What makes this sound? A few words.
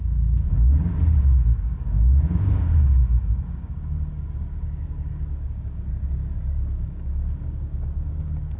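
car engine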